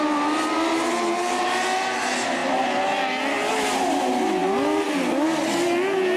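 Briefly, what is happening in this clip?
Several open-wheel dirt-track race cars running hard around the oval. Their engines overlap and rise and fall in pitch as they go into the turns and come back on the throttle.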